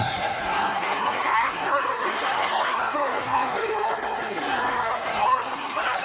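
Many overlapping voices of players and spectators chattering and calling out in a large gymnasium during a volleyball match, with no single voice standing out.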